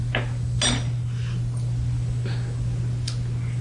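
A few light clinks and taps of kitchen utensils and dishes, two of them in the first second and fainter ones later, over a steady low hum.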